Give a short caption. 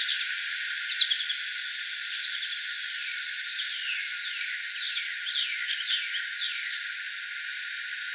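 Outdoor birdsong: several small songbirds giving short high chirps.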